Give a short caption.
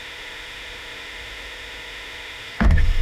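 Steady rush of a mountain stream.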